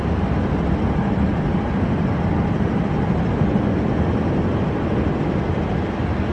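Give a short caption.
Jet airliner engines: a Boeing 767 freighter's engines as it climbs away.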